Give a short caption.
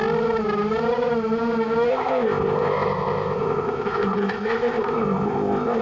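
Racing quadcopter's brushless motors (Cobra 2206 2100 kV on 6x4 props) whining steadily in flight.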